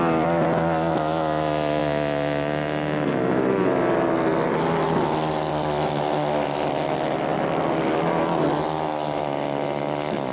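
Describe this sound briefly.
Several racing kart engines running hard at once, their pitch rising and falling as the karts accelerate, lift and pass by.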